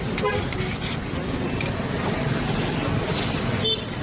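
Street noise with two short horn toots, one about half a second in and one just before the end.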